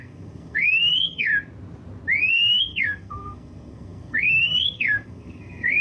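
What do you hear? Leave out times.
Caged pied myna singing loudly in repeated phrases. It opens with quick sweeping notes.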